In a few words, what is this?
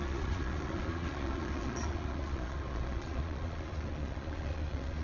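freight train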